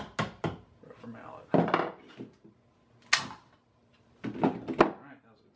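A mallet knocking on the board walls of a mold box to loosen them: four quick knocks about a quarter second apart, then a scraping clatter, a single sharp knock and a few more knocks near the end.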